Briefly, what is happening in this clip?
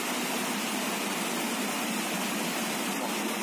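Rocky stream rushing over stones in small rapids: a steady, even rush of water.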